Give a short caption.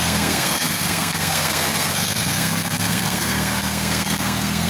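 Polaris Ranger side-by-side's engine running steadily as it wades through deep creek water, over the constant rush and churn of water around the vehicle.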